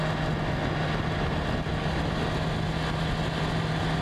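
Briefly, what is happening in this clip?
BMW K1300R motorcycle's inline-four engine running at steady cruising revs under way, its note holding nearly level, with wind and road noise over it.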